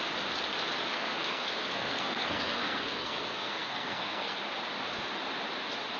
Lluvia audio original
Sonido de lluvia grabada mientras caía sobre el techo de láminas de latón de una casa campestre. El audio está sin editar.
rain, relax, lluvia